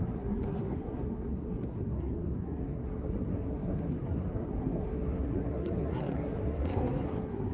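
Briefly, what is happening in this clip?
Strong wind blowing across the microphone, a steady low roar that swells and eases slightly.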